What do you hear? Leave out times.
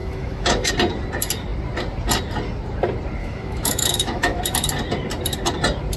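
Hand tools working on metal.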